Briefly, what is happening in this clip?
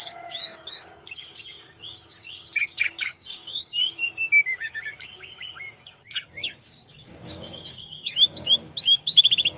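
Caged hill blue flycatcher (tledekan gunung) singing vigorously.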